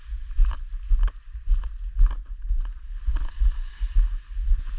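Footsteps walking down a dirt path onto a pebble beach, about two steps a second, each with a dull thump of the handheld camera, over a steady hiss.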